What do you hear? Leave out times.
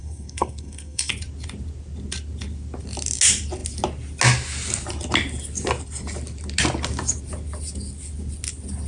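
Sharp plastic clicks and taps from bulb sockets being twisted, removed and handled against the back of a plastic headlight housing, about half a dozen loud ones spread out with smaller ticks between, over a faint steady low hum.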